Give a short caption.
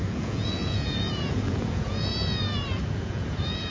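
Calico cat meowing repeatedly as it walks up.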